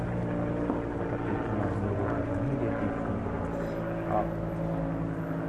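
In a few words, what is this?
engine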